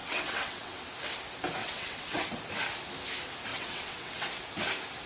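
A wooden spatula stirs and scrapes boiled potato cubes through frying masala in a non-stick pan. A steady sizzle runs under irregular scrapes and taps, with the loudest scrape near the end.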